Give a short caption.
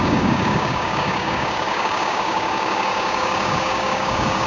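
Diesel engine of an FDNY tower ladder fire truck running as the rig manoeuvres, with three louder surges of engine revving and a reversing alarm beeping.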